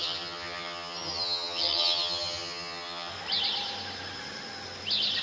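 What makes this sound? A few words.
bird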